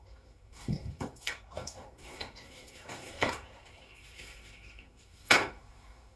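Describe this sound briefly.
Scattered clicks and knocks of pipes and tools being handled.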